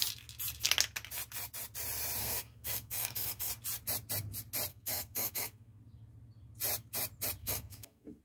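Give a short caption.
Aerosol spray paint can hissing in many short bursts with brief gaps, as yellow paint goes onto a small plastic part.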